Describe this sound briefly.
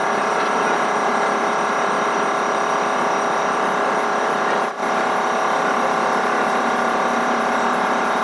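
A steady machine drone made of several held tones, with a few sharp knocks on metal over it.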